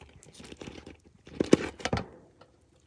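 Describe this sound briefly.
Pet chipmunk gnawing and crunching its food in small, rapid clicks.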